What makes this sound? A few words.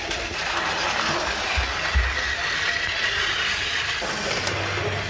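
toy train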